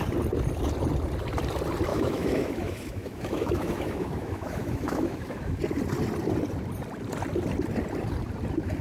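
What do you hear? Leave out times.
Small waves lapping and splashing irregularly against a rocky lakeshore, with a low rumble of wind on the microphone.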